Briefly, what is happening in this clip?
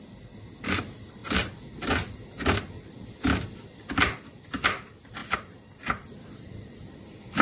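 Kitchen knife chopping an onion on a plastic cutting board.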